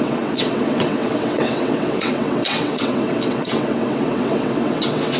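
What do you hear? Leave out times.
Close-up eating sounds: chewing and wet lip smacks, with sucking as fingers are licked.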